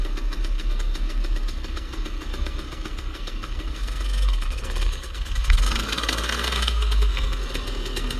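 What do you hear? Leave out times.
Dirt-bike engines.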